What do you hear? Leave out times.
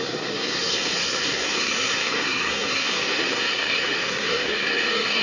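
Diesel engines of a tractor and a Bizon combine harvester running steadily under load as the tractor tows the bogged-down combine through a wet field, with a steady whine over the drone.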